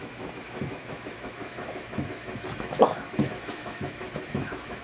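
A dog snuffling and rustling close to the microphone in irregular soft low strokes, with one short, louder, higher sound about halfway through.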